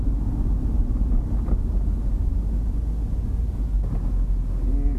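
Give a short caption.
Steady low rumble of a truck's engine and tyres on the road, heard inside the cab.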